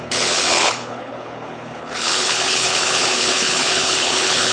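Cordless power driver spinning bolts into the timing cover of a GM Ecotec 2.0 engine: a short run about half a second in, then a longer steady run of about two and a half seconds starting about two seconds in.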